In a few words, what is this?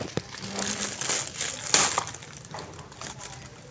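plastic wrapping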